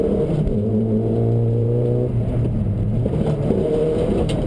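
Opel Astra F GSi rally car's engine running at speed, heard from inside the cabin. Its note is steady, wavers for a moment about halfway through, then settles again.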